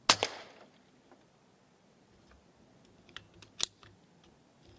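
Air rifle firing once, a sharp crack about a third of a second in, the loudest sound. A few small clicks follow about three seconds later, then one louder sharp click near four seconds in.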